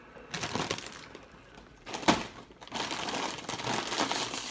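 Bag of chips crinkling and rustling as it is handled and the chips crushed, with one sharp crack a little over two seconds in.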